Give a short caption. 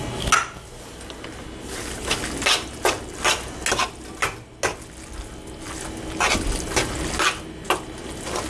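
Cutlery clinking and scraping against a ceramic bowl in irregular taps.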